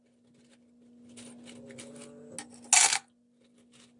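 Loose steel nails, staples and screws clinking and rattling as a hand rummages through them in a plastic tub, with one louder clatter about three seconds in.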